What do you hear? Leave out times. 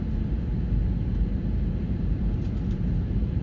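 Steady cabin noise of a jet airliner in flight: a deep, even rumble of engines and rushing air, with a faint steady high hum over it.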